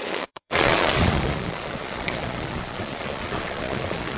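Shallow creek running steadily over a rocky bed, an even rush of water, after a brief dropout about half a second in.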